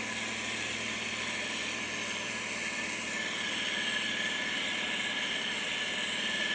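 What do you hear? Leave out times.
Diesel engine of a heavy road-construction machine running steadily: a low hum with a thin, steady high whine above it.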